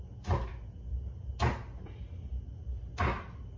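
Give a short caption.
Kitchen clatter.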